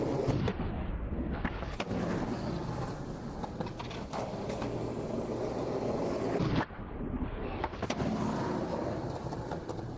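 Skateboard wheels rolling on concrete, with a few sharp clacks of the board scattered through the run.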